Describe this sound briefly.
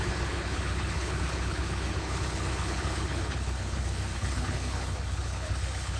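Diesel dump truck engine revving up and holding high revs to drive the hydraulic hoist as the tipper bed rises.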